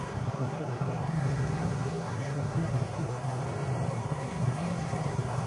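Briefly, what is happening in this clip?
Hydraulic crawler excavator's diesel engine running steadily under load as it digs and swings.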